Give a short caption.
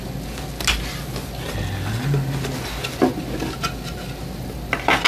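Scattered clicks and knocks of parts being handled: the electric screwdriver set down and the wooden footpad laid onto the OneWheel Plus frame.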